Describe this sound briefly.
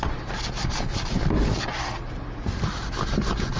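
A rag wiping and rubbing out a plastic paint roller tray to clean dust from it, with scattered knocks and clunks as the tray is handled.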